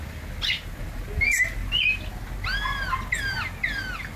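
Caged zorzal blanco thrush singing a short phrase: a few sharp notes first, then a run of arched and down-slurred whistles in the second half.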